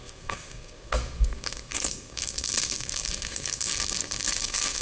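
A few light taps of cards being handled, then, from about two and a half seconds in, the dense crinkling and tearing of a foil trading-card pack being ripped open.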